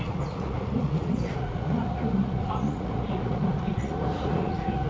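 Cabin running noise of a Kawasaki Nippon Sharyo C751B metro train under way: a steady rumble of wheels on rail, with a steady mid-pitched whine running through it.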